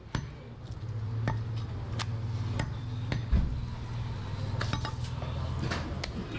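Meat cleaver chopping mutton on a wooden log chopping block: a run of sharp, irregular strikes, about one every half second to second, some landing as duller thuds.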